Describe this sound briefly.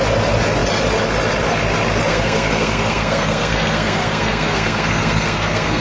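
Shaft-driven wheat thresher running steadily while threshing wheat. A steady low engine drone with a rapid low pulse, and a rushing churn of straw and chaff through the machine over it.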